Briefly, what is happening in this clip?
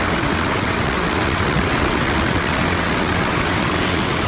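Floodwater overtopping a river dam: a loud, steady rush of churning whitewater pouring over the dam at flood flow.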